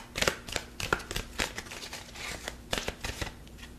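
Deck of Archangel Power Tarot cards being shuffled in the hands: a run of light, irregular card clicks.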